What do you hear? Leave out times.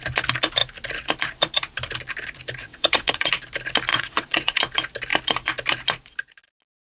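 Typing test on a mechanical keyboard with Akko Penguin silent tactile switches, Maxkey SA-profile ABS double-shot keycaps, an FR4 plate and a Tofu60 aluminium case.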